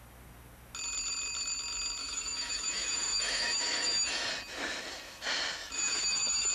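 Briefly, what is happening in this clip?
Early-style telephone bell ringing.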